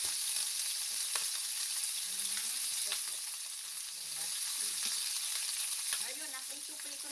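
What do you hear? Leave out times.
Chicken adobo pieces frying in hot oil in a skillet with a steady sizzle, after being boiled in their marinade. Now and then the tongs click against the pan as the pieces are turned.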